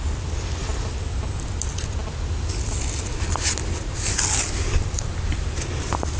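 Footsteps rustling in dry fallen leaves, mostly between about two and a half and four and a half seconds in. A few sharp clicks of handling noise, the loudest about one and a half seconds in and near the end.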